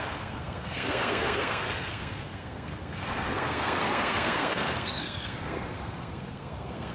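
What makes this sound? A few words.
surf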